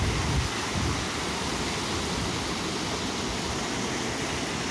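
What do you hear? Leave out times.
Whitewater rushing steadily over boulders in a shallow rapid on a river running very low.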